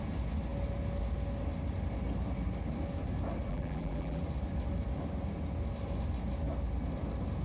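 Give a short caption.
Steady rumble of a passenger train running at speed, heard from inside the carriage: wheel and track noise with a faint steady hum over it.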